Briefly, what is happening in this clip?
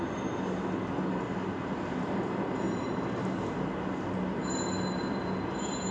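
Steady hiss and hum.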